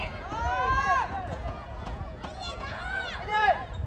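Players shouting calls to each other during play, one drawn-out shout about half a second in and a run of louder shouts near the end, over open outdoor background noise.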